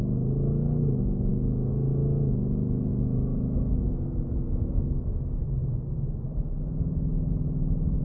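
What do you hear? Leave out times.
2018 Ford Mustang GT's 5.0 L V8 heard from inside the cabin, pulling away in Sport Plus mode.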